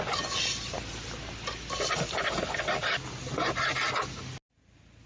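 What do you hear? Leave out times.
Knife slicing raw lung on a wooden chopping board: repeated runs of cutting strokes with clicks and taps of the blade on the board, separated by short pauses.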